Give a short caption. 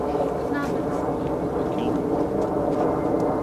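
A steady droning hum with a few light clicks and rustles.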